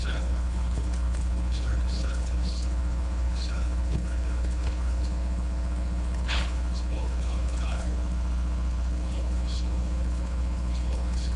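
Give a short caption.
Loud steady electrical mains hum with a stack of overtones, and faint scattered clicks and rustles beneath it.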